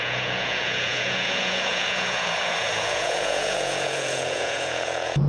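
Tupolev Tu-95's four Kuznetsov NK-12 turboprops, driving contra-rotating propellers, running at takeoff power as the bomber lifts off and passes, a loud noisy sound whose pitch slowly falls. About five seconds in it cuts abruptly to the steady low propeller drone heard from inside the aircraft in flight.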